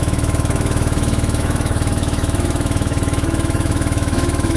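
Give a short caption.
Motorized outrigger fishing boat's engine running steadily while the boat is under way, a continuous fast-firing chug.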